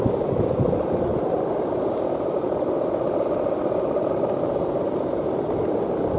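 Steady droning hum of a Balinese kite's guangan, the hummer bow strung above the kite, its taut ribbon vibrating in the wind, over low wind rumble.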